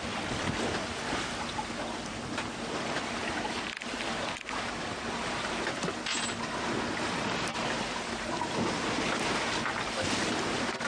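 Water rushing along the hull of a sailboat under way, with wind buffeting the microphone. A few sharp clicks are heard around the middle.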